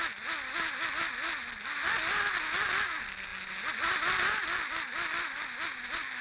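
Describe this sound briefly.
Nitro glow engine of a Team Associated RC8B 1/8-scale buggy, heard from on board, revving high and dropping back over and over as the throttle opens and closes around the track.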